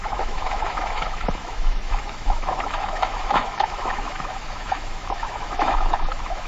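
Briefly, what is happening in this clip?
Hooked bass thrashing at the surface of shallow water, in repeated bouts of splashing with sharp slaps.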